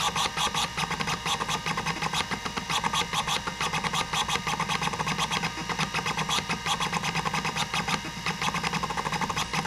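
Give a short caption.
Hitachi DK505-2 26 MB stepper-motor hard drive seeking nonstop during a seek-time benchmark: a rapid, even chatter of head-stepping clicks over a steady hum.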